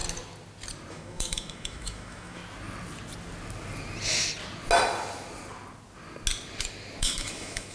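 Two metal spoons clinking against each other and on ceramic while salad is shaped into quenelles: a handful of separate sharp clinks, the loudest about four and a half seconds in, with a soft scrape just before it.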